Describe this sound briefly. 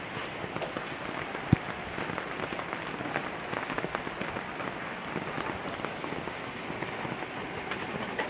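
Steady rain falling on a flooded street: an even hiss full of small drop ticks as the rain hits the standing water.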